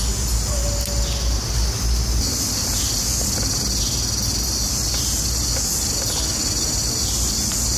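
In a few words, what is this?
insects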